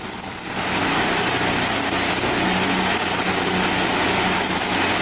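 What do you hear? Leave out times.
Stick arc welding on an iron railing grill.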